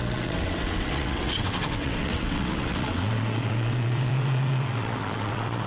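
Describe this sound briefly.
A car engine running hard and revving.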